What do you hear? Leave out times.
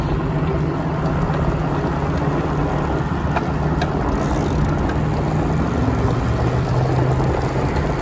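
Steady rushing noise of riding along an asphalt path: wind across the microphone mixed with the rolling of a child's bicycle tyres.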